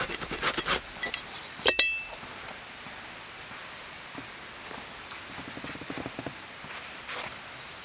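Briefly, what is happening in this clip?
Hand saw cutting through a thin wooden branch in steady back-and-forth strokes, in two long runs with a short pause between.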